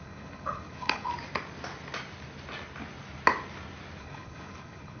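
A steel spoon clinking and scraping against an aluminium cooking pot as cooked rice is scooped out. There are several light metallic clinks with a brief ring in the first three and a half seconds, the loudest about three and a half seconds in.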